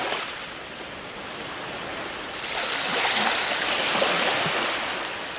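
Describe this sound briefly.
Ocean surf breaking on the shore in slow surges.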